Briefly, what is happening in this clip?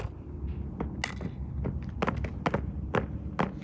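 Shoes striking asphalt in an unarmed drill duo's routine.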